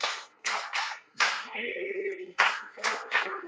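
Hand claps, about seven, in two short runs. Between them a woman's voice calls out in long notes that slide downward.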